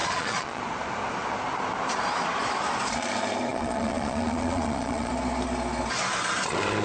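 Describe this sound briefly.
Chevrolet Camaro 1LE engine starting and idling through its exhaust.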